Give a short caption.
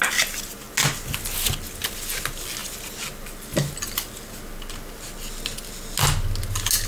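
Trading card packs being torn and cut open: wrappers tearing and crinkling, with scattered clicks and taps as cards and packaging are handled.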